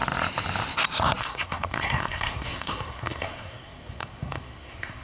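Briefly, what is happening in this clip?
Irregular scrapes, rustles and sharp clicks as a cat paws, claws and rolls on a rubber yoga mat, playing with a dangling toy.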